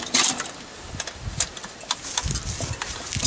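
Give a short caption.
Hand tools and metal parts clicking and clinking as the carburetor and throttle linkage of a 1969 GMC truck are worked loose.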